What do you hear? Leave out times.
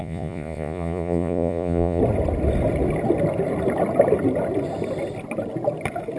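Scuba regulator breathing heard underwater.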